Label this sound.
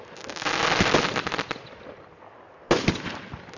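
fireworks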